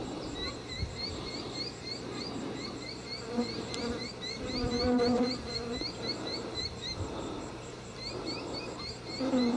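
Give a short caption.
Insects buzzing close by, coming and going in waves.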